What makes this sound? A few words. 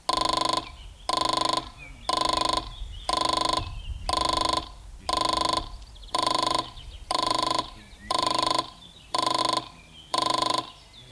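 crossing signal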